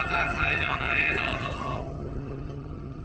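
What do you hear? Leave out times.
Busy city street ambience.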